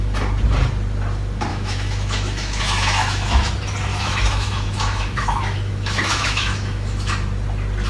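Water being poured from a kettle into a cup, coming in a few separate spells of pouring, over a steady low hum.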